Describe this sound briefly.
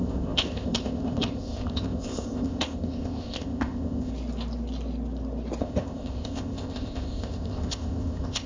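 Two people biting into and chewing sub sandwiches, eating sounds with many short sharp crunches scattered throughout, over a steady low hum.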